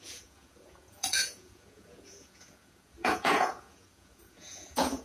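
A steel spoon clinking and knocking against a kadai a few times: once about a second in, twice in quick succession past three seconds, and once near the end, with near silence between.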